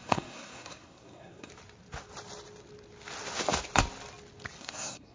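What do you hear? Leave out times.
A rusty iron plate handled over dry grass and leaves: rustling with a few knocks.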